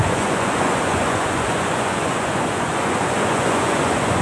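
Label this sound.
ocean waves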